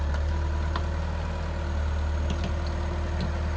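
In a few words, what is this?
drill rig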